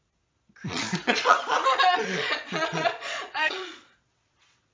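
A woman laughing, starting about a second in after a short silence and lasting about three seconds.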